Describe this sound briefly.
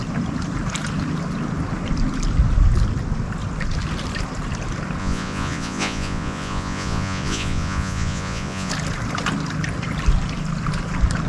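Wind gusting over the microphone with small waves lapping against an aluminum boat hull, a low rumble that swells and eases, with a few faint clicks and knocks.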